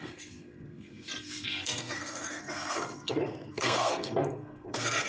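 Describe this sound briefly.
Metal spatula scraping and clinking against a metal cooking pan while stirring chicken curry that has just been thinned with water, the liquid sloshing with the strokes. A faint steady hum runs underneath.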